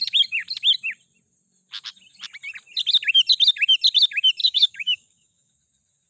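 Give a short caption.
Sooty-headed bulbul singing.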